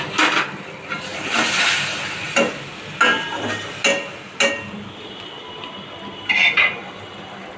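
A metal spatula and fork stirring and scraping masala paste in a stainless steel karahi, with sharp clinks of metal on the pan over the first five seconds and a brief clatter later on. A faint sizzle of the paste frying in oil runs underneath.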